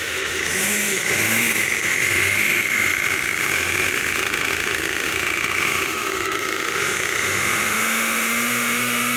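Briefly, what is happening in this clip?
Gas-powered string trimmer (weed eater) engine running.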